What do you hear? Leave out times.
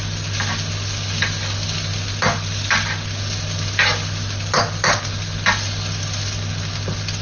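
Pad Thai noodles, shrimp and egg frying in a nonstick wok, turned with a spatula that clicks and scrapes against the pan.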